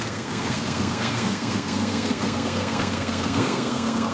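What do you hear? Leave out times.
A procession of vintage race cars driving past one after another, engines running loud and continuous, their pitch rising and falling as they rev.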